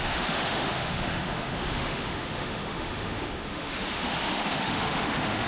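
Small sea waves breaking and washing up a sandy beach, the surf swelling about half a second in and again, louder, over the last few seconds, with wind rumbling on the microphone.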